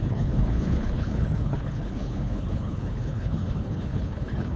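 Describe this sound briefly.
A car driving slowly along a street: a steady low rumble of engine and road noise.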